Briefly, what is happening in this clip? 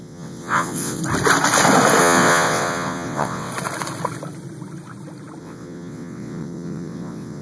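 A Staffordshire terrier gives short repeated whimpering yelps.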